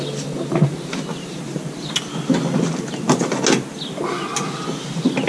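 Tool prying at the plastic housing of a Mini Cooper R53 gear-shifter assembly: scraping and handling noise with a handful of sharp clicks, the loudest just past halfway.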